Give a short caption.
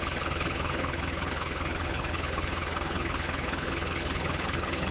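New Holland tractor's diesel engine running steadily as the tractor drives along, heard close up from the driver's seat.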